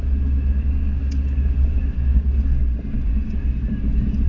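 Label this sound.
car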